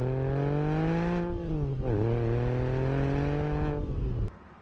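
Porsche 911 (997.1) flat-six heard close to its exhaust tips, accelerating with the pitch climbing, a quick upshift about two seconds in, then pulling again in the next gear. The sound cuts off suddenly near the end.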